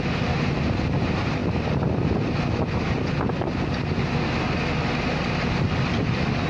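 Steady outdoor city noise: an even low rumble of traffic and wind.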